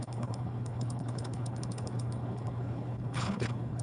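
Typing on a computer keyboard: a quick run of light key clicks through the first two-thirds, over a steady low electrical hum, with a short rush of noise near the end.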